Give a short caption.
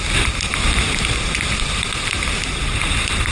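Storm surf and wind heard through a GoPro's waterproof housing: a steady rush broken by frequent sharp taps of spray and water hitting the case.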